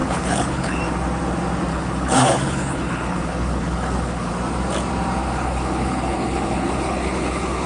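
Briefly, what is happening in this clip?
Diesel engine of a wheeled knuckleboom log loader running steadily as it handles logs.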